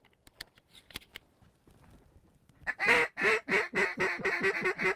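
Mallard duck call blown in a loud, fast run of quacks, starting about three seconds in with a longer first note and then short quacks about five a second; faint clicks before it.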